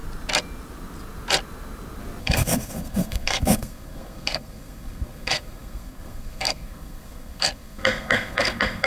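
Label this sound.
clock, pencil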